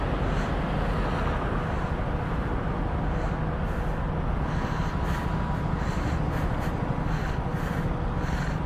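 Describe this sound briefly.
Motorcycle engine running steadily, the bike pulling away and rolling slowly, with wind buffeting and road noise on a helmet-mounted microphone.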